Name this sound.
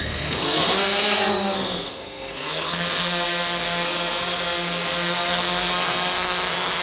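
drone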